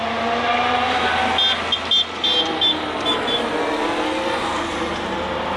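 2022 Formula 1 car's 1.6-litre turbocharged V6 hybrid engine heard at a distance, its note falling and rising as it laps the circuit's final sector. A short series of sharp pops comes about one and a half to two and a half seconds in.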